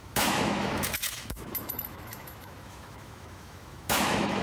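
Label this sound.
rifle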